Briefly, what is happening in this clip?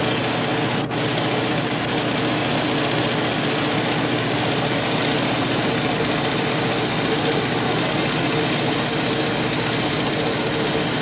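A fishing boat's engine running steadily, heard on deck as a constant loud drone.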